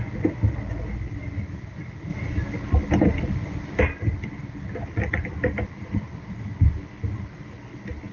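Plastic wire egg slicer cutting hard-boiled eggs: scattered light clicks and taps as the egg is set in and the slicer is pressed shut and handled, the sharpest click about four seconds in.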